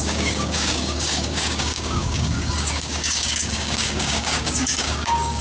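Plastic bubble wrap crinkling and crackling as it is pulled off a new chrome motorcycle exhaust, with scattered sharp clinks as the pipe is handled.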